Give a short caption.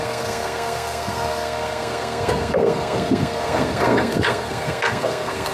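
Knocks and clatter of a train-horn air compressor and its metal mounting bracket being handled and set against a truck's underside.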